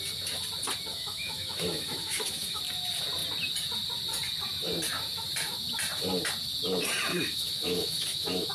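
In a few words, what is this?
chicken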